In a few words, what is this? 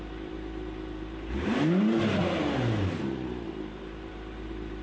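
car engine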